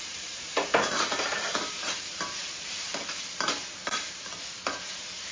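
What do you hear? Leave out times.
Sea cucumber sizzling as it is stir-fried in a stainless steel wok, with a metal ladle scraping and knocking against the pan several times. The sizzle grows gradually quieter.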